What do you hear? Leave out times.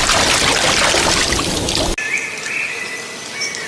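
A spliced run of nature ambience. It opens with a steady, high insect drone.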